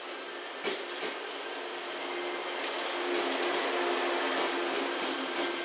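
KuMoYa 443 AC/DC electric inspection car rolling slowly past close by: a steady whirring of its running gear and on-board equipment, growing louder as the cars draw level. A sharp click comes about half a second in, and a low steady hum joins about halfway through.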